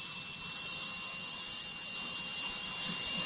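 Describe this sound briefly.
Cockpit noise of a single-engine high-wing training plane in flight.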